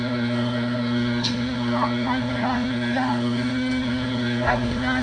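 A steady electrical hum with a stack of even overtones swamps the sound track, the audio fault that the uploader blames on a broken generator. A few short rising and falling chirps come through it about two seconds in and again near five seconds.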